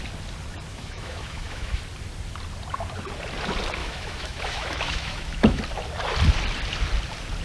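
Canoe paddle strokes swishing through river water, over a low wind rumble on the microphone, with two short low knocks about five and a half and six and a half seconds in.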